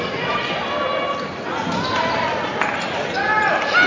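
Live basketball court sound: sneakers squeaking on the hardwood floor and the ball being dribbled, with a sharp knock about two and a half seconds in.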